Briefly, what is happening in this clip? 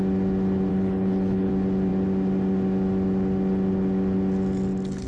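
Outboard motor driving a small boat at steady speed, a loud even-pitched hum.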